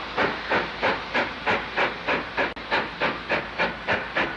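Steam locomotive exhaust beating at a steady rate of about three chuffs a second, each beat a sharp puff of steam.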